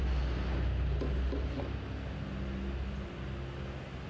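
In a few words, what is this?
motor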